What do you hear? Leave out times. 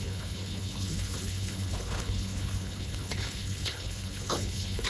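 Food sizzling as it is stir-fried, with a metal spatula scraping and knocking against the pan.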